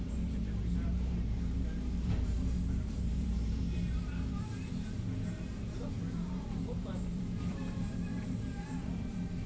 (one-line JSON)
{"title": "North Lamar, Austin, TX, USA - HEB Bardo 1", "date": "2015-08-27 08:40:00", "description": "Recorded with two DPA4060s in my hands and a Marantz PMD661", "latitude": "30.36", "longitude": "-97.70", "altitude": "213", "timezone": "America/Chicago"}